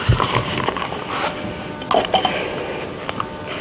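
Nested disposable cups being worked apart by hand, with light rustling and scraping. About two seconds in, a cup is set down on the table with a sharp tap, followed by a few faint ticks.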